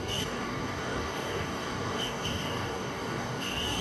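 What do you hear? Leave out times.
Tool and cutter grinder wheel grinding a single-flute step drill, skimming damage off the beat-up leading edge of a step: a steady grinding hiss with a high whine that comes and goes.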